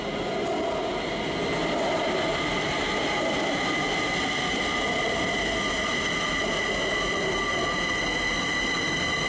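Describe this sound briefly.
Kaohsiung MRT Red Line electric train pulling into the station and slowing.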